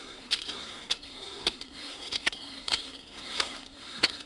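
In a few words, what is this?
footsteps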